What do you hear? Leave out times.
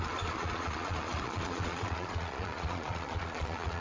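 Single-cylinder 24 hp diesel engine of a sand-laden công nông three-wheeled farm truck running, with an even, rapid chugging beat.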